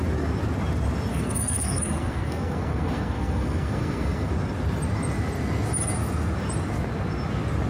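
Street ambience: steady road traffic running past, a continuous low rumble of car and bus engines and tyres.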